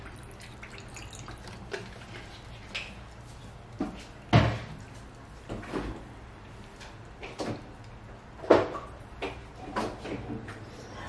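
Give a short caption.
Water poured from a plastic pitcher into glass canning jars packed with peppers, trickling and dripping, over a low steady hum.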